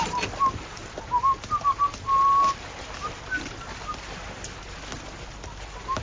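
A man whistling a tune as he walks: a run of short notes with a few held ones, growing sparse about halfway through.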